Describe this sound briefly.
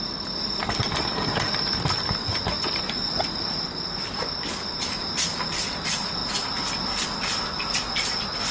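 Crickets chirping.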